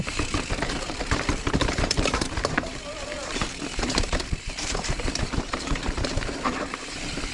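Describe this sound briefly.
Mountain bike riding down a rough trail: a constant rumble and rattle of tyres and bike over dirt and rock, broken by many sharp knocks from bumps.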